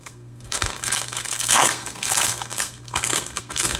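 Clear plastic trading-card pack wrapper crinkling as it is handled, in a run of rustles that is loudest a little under two seconds in.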